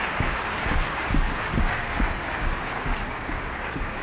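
Audience applause, slowly dying away. Several dull thumps about every half second in the first half are footsteps on the stage floor.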